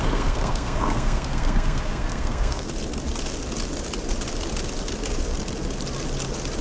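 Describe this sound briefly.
Wind buffeting the microphone in a snowstorm: a constant deep rumble under an even hiss.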